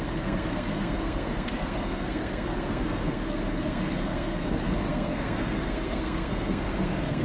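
The ro-pax ferry Abel Matutes passing close by, heard as a steady mechanical drone, with wind and water noise mixed in.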